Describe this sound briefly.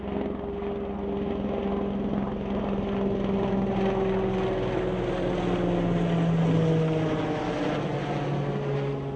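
Piasecki X-49A SpeedHawk compound helicopter flying past at high speed, its rotor and ducted pusher propeller making a steady drone. The tones slowly fall in pitch as each pass goes by.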